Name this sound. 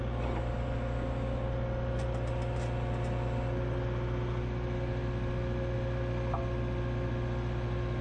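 skid steer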